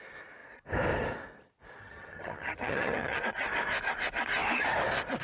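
Cheap hand pruning saw cutting a piece of dry dead wood: after a brief rustle, quick, even back-and-forth saw strokes start about halfway through and keep going.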